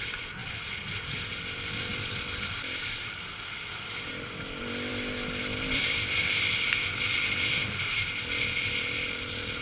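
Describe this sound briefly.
Off-road motorcycle engine heard from the rider's helmet camera while riding a dirt track, its pitch rising and falling as the throttle is opened and closed.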